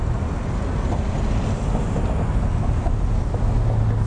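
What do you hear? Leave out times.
Norfolk Southern GE ES44AC diesel locomotives approaching with a steady low engine drone that grows louder as they near.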